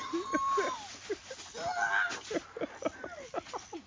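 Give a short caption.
Excited human voices: short cries and exclamations.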